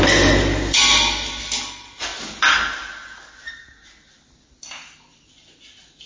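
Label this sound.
electric drill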